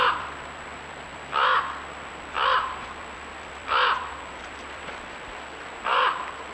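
Crow cawing, about seven harsh caws spaced one to two seconds apart.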